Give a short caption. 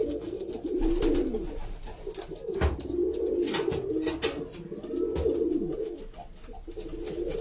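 Domestic pigeons cooing over and over, a low rolling coo repeated without a break, with a few sharp clicks in between.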